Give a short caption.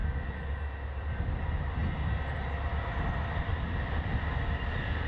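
Diesel freight locomotives running with a steady low engine rumble as the train approaches.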